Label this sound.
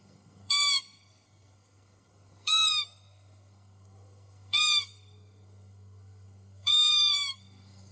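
deer call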